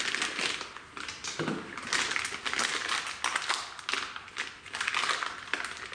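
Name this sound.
plastic packaging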